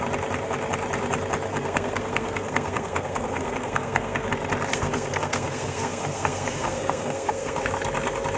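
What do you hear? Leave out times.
Belt-driven meat grinder running steadily, its flywheel pulley turning the auger as it grinds cream biscuits into crumbs. A constant mechanical hum with a rapid, even ticking.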